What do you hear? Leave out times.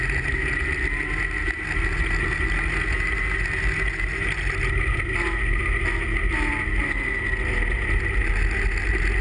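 340 cc two-stroke racing snowmobile engine running hard, heard from on board, over a steady high whine.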